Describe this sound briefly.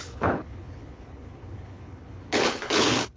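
Hand work on a homemade mount, heard as rasping, ripping strokes.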